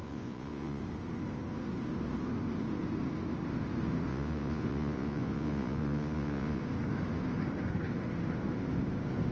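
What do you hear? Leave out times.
Diesel locomotive hauling a passenger train, with its coaches rolling past on the rails.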